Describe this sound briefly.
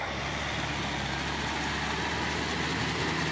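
Kubota M6040SU tractor's diesel engine running under load while it tills a flooded rice field with its rear rotary tiller.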